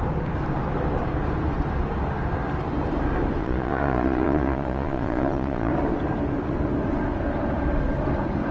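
A small fishing boat's engine running steadily under way, a low rumble mixed with the wash of waves and wind.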